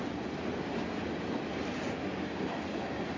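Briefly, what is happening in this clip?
Ballast train of GREX hopper cars passing at close range: a steady rumble of steel wheels on the rails, with occasional clicks as wheels cross rail joints.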